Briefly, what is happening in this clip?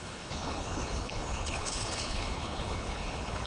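Woodland ambience.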